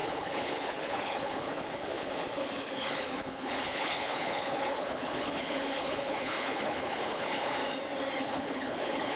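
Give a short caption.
A long freight train of autorack cars rolls past on a curving steel girder bridge: a steady rumble of wheels on rail with sustained squealing tones and scattered clicks as the wheels cross rail joints.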